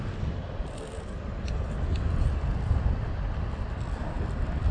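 Steady, low rumbling wind noise on the microphone mixed with the wash of the sea on the rocks.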